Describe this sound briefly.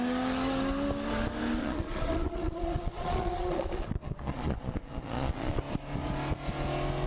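Toyota Supra engine heard from inside a Mk3 Supra's cabin under acceleration, rising steadily in pitch.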